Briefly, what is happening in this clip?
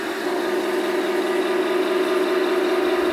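Simulated tank engine sound from the onboard sound unit of a Tamiya 1/16 full-option RC Tiger I, played through its small speaker while the model drives.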